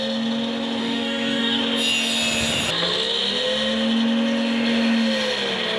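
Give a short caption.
Woodworking jointer (surface planer) running with a steady electric-motor hum. Several times the pitch sags and recovers as a plank is fed across the cutterhead and the motor takes the load, with a rushing cutting noise during the first two passes.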